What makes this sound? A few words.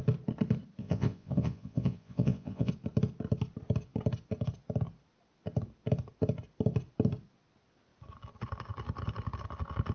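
wooden box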